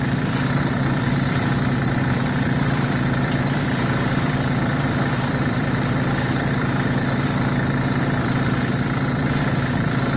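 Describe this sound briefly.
Small airbrush compressor running with a steady hum.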